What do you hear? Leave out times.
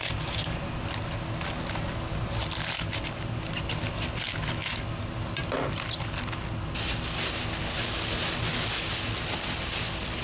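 Napa cabbage leaves and plastic being handled by gloved hands, rustling and crinkling, with a few sharp clicks.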